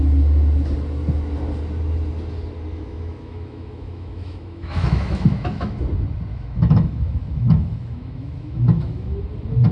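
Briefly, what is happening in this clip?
Seibu 2000 series electric train pulling away.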